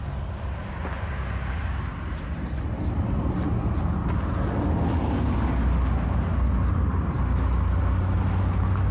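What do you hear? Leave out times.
Road traffic going by.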